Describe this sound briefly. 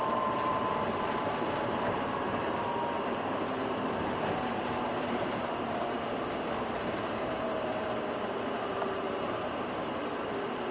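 Inside an Isuzu Erga Hybrid city bus as it slows to a stop.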